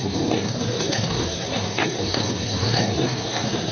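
Domestic pigeons cooing in a low murmur, with a few faint short ticks scattered through.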